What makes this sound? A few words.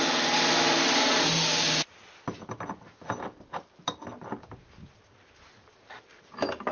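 angle grinder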